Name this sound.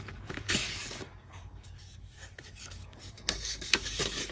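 paper sleeve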